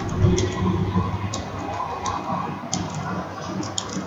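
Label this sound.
keyboard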